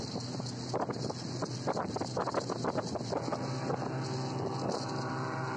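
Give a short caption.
Outboard motor of a rigid inflatable boat running under way with a steady hum.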